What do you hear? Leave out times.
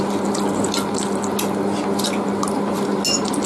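Metal fork clinking and scraping on glass plates in sharp, irregular clicks, with chewing of chowmein noodles, over a steady low hum.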